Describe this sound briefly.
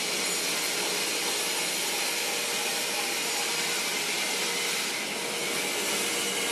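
Vertical band saw (HB 800H) running steadily while wooden boards are ripped through it by a powered roller feeder: a continuous, even sawing noise with a constant machine hum.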